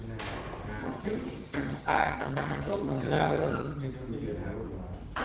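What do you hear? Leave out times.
Table tennis ball clicking off rubber-faced paddles and bouncing on the table in quick, irregular taps. People are talking in the background.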